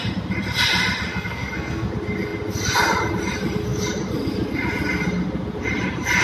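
Ship's hydraulic steering gear running during an emergency steering test: a loud, continuous machinery din with a whine. The sound shifts about two and a half seconds in, and near the end it grows louder as a new steady tone comes in.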